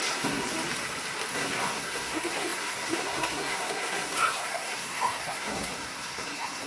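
Steady rain falling, an even hiss and patter, with faint distant voices calling now and then.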